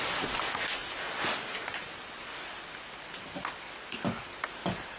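A door handle and latch being worked: a handful of sharp clicks and knocks, the loudest about three and a half seconds in, after faint soft rustling.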